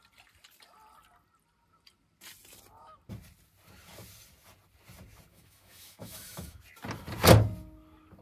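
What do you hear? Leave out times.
Knocks and thuds of a small metal cooking pot being handled on a pickup's ribbed plastic tailgate liner.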